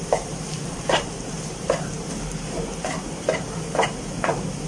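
A wooden spatula stirring grated potato masala in a frying pan: short scrapes and knocks against the pan about every half-second to second, in an uneven rhythm. Under them runs a faint, steady sizzle of the mixture frying in oil.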